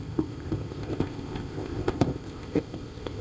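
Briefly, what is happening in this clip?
Scattered light clicks and scraping taps as a soldering iron tip works a wire's solder joint on a morse key's small metal terminal, over a faint steady low hum.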